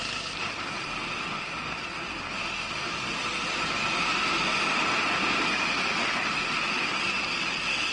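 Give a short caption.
Electric enduro motorcycle being ridden: the steady whine of its electric motor and drivetrain, with a rattling of chain and gears, over the noise of the ride.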